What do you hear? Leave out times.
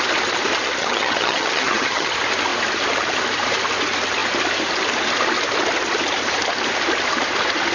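Fast-flowing forest stream, water running and trickling steadily.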